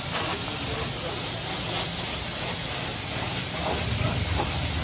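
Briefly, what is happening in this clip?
Gravity-feed paint spray gun hissing steadily as it sprays paint onto a motorcycle engine cylinder's fins.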